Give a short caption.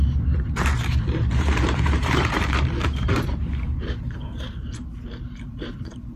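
Paper smoothie cup being handled and tipped up to drink.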